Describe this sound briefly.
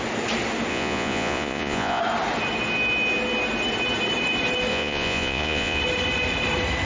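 Tokyo Metro Marunouchi Line subway train pulling out of the station, with wheel and rail rumble and a motor whine that rises in pitch as it speeds up.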